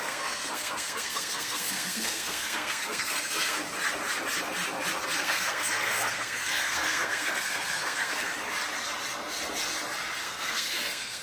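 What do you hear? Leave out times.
Pet grooming blower (hose-fed forced-air dryer) running, its air rushing out of the nozzle to dry a cat's damp fur. The hiss swells and eases as the nozzle is moved over the cat.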